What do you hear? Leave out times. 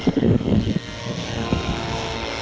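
Radio-controlled model airplane's motor buzzing steadily in flight.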